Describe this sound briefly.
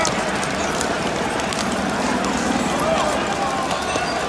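Outdoor crowd with shouting voices, over the clatter of many booted feet running on a tarmac road.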